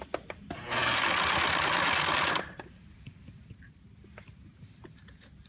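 Electric sewing machine stitching satin dress fabric: a steady low running hum with light clicking. About half a second in comes a loud rushing noise lasting under two seconds, the loudest sound here.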